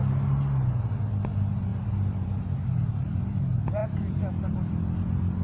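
An off-road vehicle's engine idling steadily, with faint voices in the background and two small clicks.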